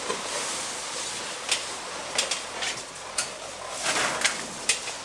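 Latex balloons of a large balloon garland rubbing and rustling against each other as it is lifted and hung up, with several sharp clicks and a louder rustle about two-thirds of the way through.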